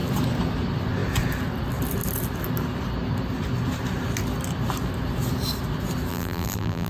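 Wood-carving knife slicing thin shavings from a wooden bird blank: faint scraping cuts with a few sharp clicks scattered through, over a steady low hum.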